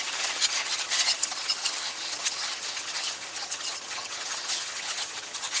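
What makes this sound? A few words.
towel rubbing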